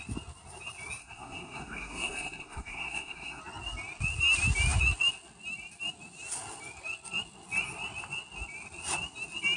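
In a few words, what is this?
animal chorus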